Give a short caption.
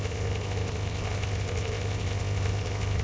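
Massey Ferguson tractor's three-cylinder diesel engine running steadily under load while pulling a zero-till seed drill.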